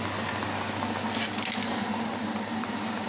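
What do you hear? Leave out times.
Electric-motor-driven horizontal pellet mill running with a steady mechanical hum and whir.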